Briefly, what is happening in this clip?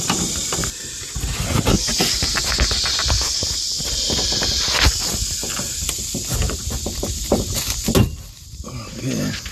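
Irregular clicks, knocks and scrapes of a plastic trim tool prying at a Cadillac STS's top dashboard panel and its clip tabs.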